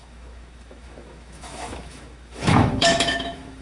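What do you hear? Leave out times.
A few light knocks of a pry bar levered against a Nissan Sentra's front drive axle.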